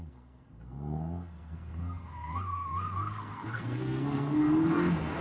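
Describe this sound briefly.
Honda Civic Type R's high-revving 1.6-litre VTEC four-cylinder engine driven hard, its pitch rising and falling again and again as the driver accelerates, lifts and brakes through tight corners, with tyre squeal.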